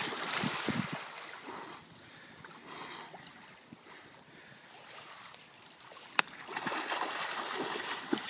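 A person plunging into pond water with a loud splash, the water churning and settling over a couple of seconds. Near the end comes a second stretch of splashing as the swimmer dives under.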